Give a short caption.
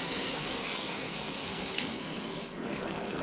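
Chicken pieces and gizzards sizzling steadily in a hot wok.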